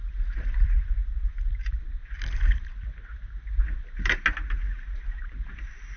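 Water lapping against a small boat's hull, with a steady low rumble, as an aluminium landing net is swept through the water to scoop up a small squid. There are two short, sharp splashy knocks, about two and a half and about four seconds in.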